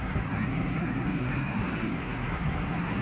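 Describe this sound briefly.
Steady low background rumble with a faint hum, with no distinct knocks or clicks.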